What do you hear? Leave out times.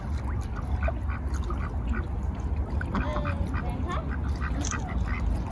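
Domestic geese and mallard ducks calling.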